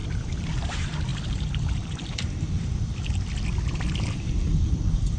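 Steady low rumble on the microphone, with a few light clicks from the baitcasting reel and rod being handled, the sharpest about two seconds in.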